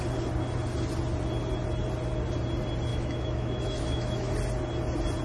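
A steady, unchanging low mechanical hum, with a faint steady whine held above it.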